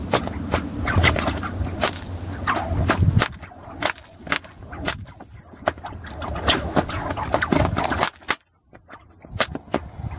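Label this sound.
whip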